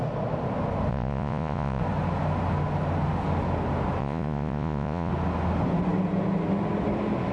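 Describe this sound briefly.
V8 performance-car engines running through a road tunnel, heard from inside a car: a steady low drone whose pitch steps up and down several times as the revs change.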